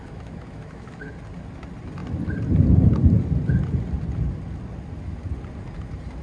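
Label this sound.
thunder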